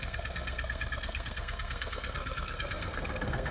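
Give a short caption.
Small fishing boat's outboard motor running steadily at low speed.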